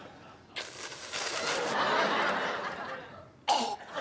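Studio audience laughing, swelling up about a second in and dying down after a few seconds, with a short, sharp, loud burst of sound near the end.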